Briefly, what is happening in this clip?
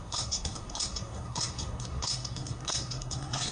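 Hand-pumped hydraulic engine hoist being jacked up.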